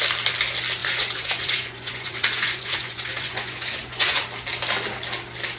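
A plastic wafer packet crinkling and rustling as it is torn open and handled, a dense run of small crackles and snaps.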